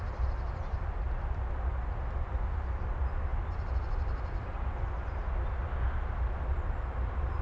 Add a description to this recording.
Berlin Karow, suburb, nature reserve Karower Teiche, forest ambience dominated by nearby Autobahn A10 drone, (Sony PCM D50, DPA4060)